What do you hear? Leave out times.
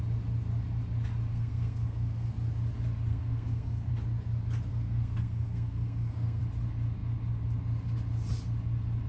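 Steady low hum of a diesel railcar engine, heard from inside the cab.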